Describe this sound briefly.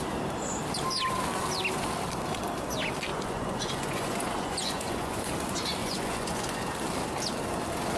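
House sparrows at a seed feeder: scattered short chirps and chips from the flock, with wing flutters as birds land and take off, over steady background noise.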